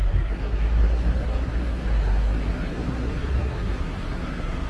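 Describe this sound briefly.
Steady low rumble of a moving road vehicle, with a faint whine that slowly falls in pitch.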